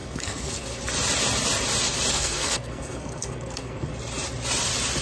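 Beef and radish soup bubbling in a cast-iron pot, a hissing, watery wash of noise that comes in two stretches, with a wooden spoon stirring through it early on. It cuts off abruptly near the end.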